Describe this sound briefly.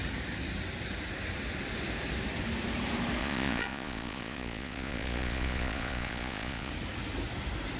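Street traffic on a wet, slushy road: a steady hiss of passing cars and engines, with a vehicle horn honking.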